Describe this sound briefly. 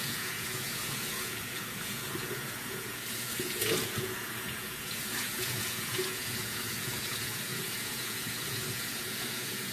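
Bathroom sink tap running steadily, with several irregular splashes as water is scooped up in the hands and splashed onto the face to rinse it.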